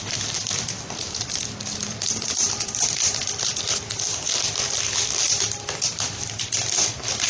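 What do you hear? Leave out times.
Cardboard box and its packing tape being cut open with small scissors: irregular snips, crinkles and crackles of paperboard and tape.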